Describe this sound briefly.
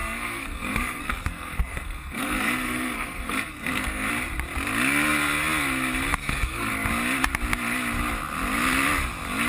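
Dirt bike engine running under load.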